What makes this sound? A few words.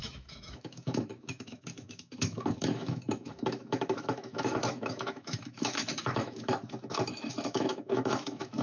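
metal hardware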